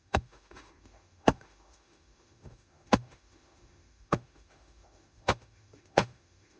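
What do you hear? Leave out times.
Garden hoe blade chopping into dry, packed sandy soil.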